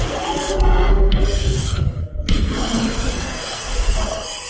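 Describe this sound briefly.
Chalk rubbing against a blackboard as a drawing is shaded in with coloured chalk: a steady scratchy scraping broken by a few short pauses.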